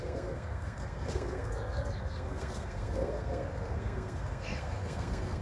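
Domestic pigeons cooing, short low coos repeating one after another, over a steady low rumble.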